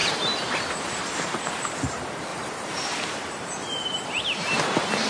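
Outdoor woodland ambience: a steady background hiss with a few faint, short bird chirps, the clearest about four seconds in, and light rustling near the start and near the end.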